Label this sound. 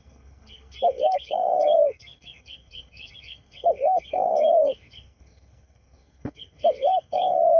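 dove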